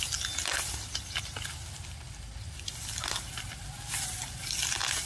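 Scattered sharp snaps and crackles, three louder than the rest, over a faint low rumble.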